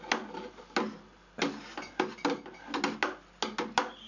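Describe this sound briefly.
Long brewing spoon stirring wort hard in a plastic fermenting bucket, clacking and knocking against the sides in quick irregular strokes to rouse the yeast and aerate the wort.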